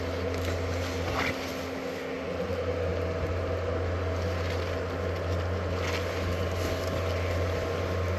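Steady low buzzing drone of hornets around their broken-open nest, with a couple of faint rustles from the comb being handled.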